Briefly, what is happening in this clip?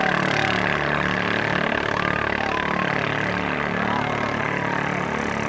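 Engines of bala-bala racing longboats running flat out in a steady, wavering drone.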